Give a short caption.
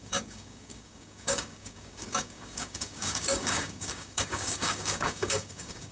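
Longcase clock's eight-day weight-driven movement ticking steadily.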